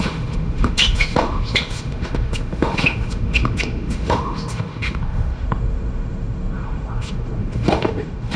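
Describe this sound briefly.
Tennis rally on an outdoor hard court.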